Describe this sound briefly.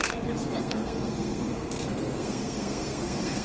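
Seoul Metro Line 4 subway train running, heard from inside the carriage as a steady low rumble.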